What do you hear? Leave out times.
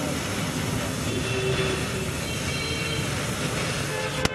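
Gas welding torch flame hissing steadily while filler rod is melted into a patch on a steel motorcycle fuel tank.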